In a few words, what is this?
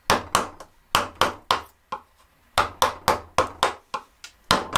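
wood rasping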